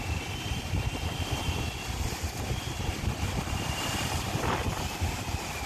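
Low buffeting rumble of wind on the microphone and surf washing over the rocks, with a thin high whine from the fishing reel's drag coming and going as a big fish, likely a giant trevally, strips line off against it. A brief splash sounds about four and a half seconds in.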